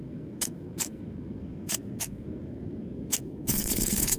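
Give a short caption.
Computer keyboard keys and mouse buttons clicking in irregular bursts.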